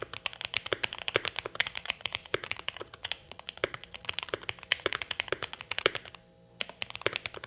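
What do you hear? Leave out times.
Continuous fast typing on a Mode 80 mechanical keyboard with lubed Lavender switches in an FR4 plate, gasket-mounted and foam-filled: a steady stream of muted key strokes broken by a few short pauses. The builder thinks the muted sound may come from too much foam in the build.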